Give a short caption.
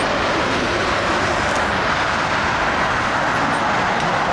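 Boeing 777-200ER's twin jet engines heard as a steady, even rushing noise as the airliner lands and rolls out on the runway.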